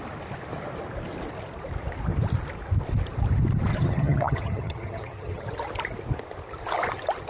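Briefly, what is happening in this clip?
River water lapping and gurgling against the hull of an inflatable packraft as it drifts, with small splashes scattered through.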